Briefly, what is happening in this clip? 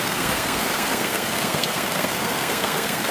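Steady rain falling on corrugated sheet-metal roofing.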